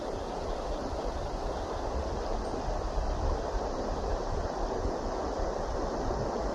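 Shallow stream flowing steadily over a cobble bed, a continuous rushing of water with an uneven low rumble beneath it.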